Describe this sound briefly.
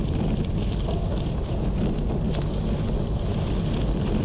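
Steady wind noise buffeting a GoPro's microphone at riding speed, over the rumble and crackle of bicycle tyres rolling on gravel.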